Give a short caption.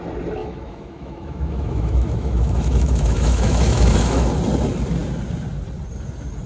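Istobal in-bay automatic car wash running over a car, a steady noise of machinery and water.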